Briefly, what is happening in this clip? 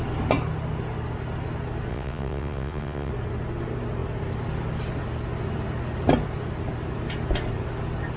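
A steady low hum with an occasional single click.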